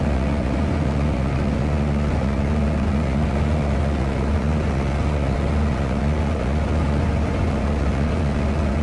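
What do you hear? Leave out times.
Light single-engine piston airplane's engine and propeller running steadily in flight, heard inside the cockpit as a constant, unchanging hum.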